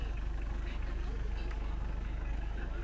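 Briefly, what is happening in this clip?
Mitsubishi Delica Starwagon van's engine idling, a steady low rumble.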